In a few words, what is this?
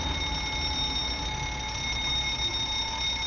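alarm clock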